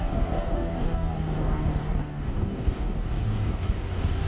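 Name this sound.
outboard motor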